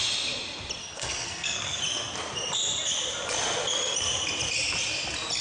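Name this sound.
badminton play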